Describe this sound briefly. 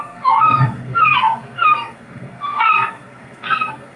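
A recorded gull calling.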